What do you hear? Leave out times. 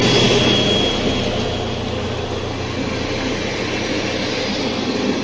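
Polregio regional diesel train approaching and passing.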